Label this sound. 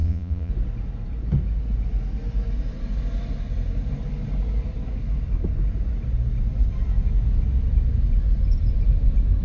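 car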